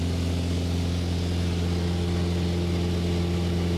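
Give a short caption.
Cabin drone of a Mooney 201's four-cylinder Lycoming IO-360 engine and propeller in cruise, at 2600 RPM and about 61% power. Steady and unchanging throughout.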